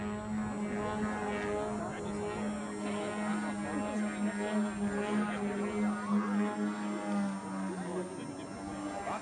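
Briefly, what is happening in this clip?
Radio-controlled Extra 330SC model aerobatic plane flying overhead.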